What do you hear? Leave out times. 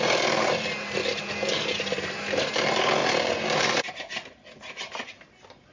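Hamilton Beach electric hand mixer running at a steady speed.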